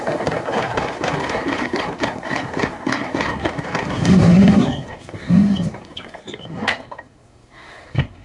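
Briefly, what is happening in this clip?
Hand-cranked wooden centrifuge spun fast.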